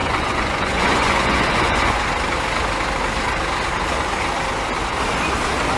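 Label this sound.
bus engine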